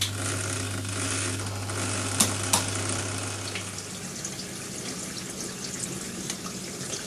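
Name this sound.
washing machine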